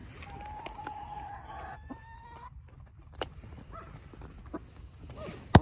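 Buff hen protesting at being held down, giving a long drawn-out call and then a few short clucks. A single sharp tap near the end.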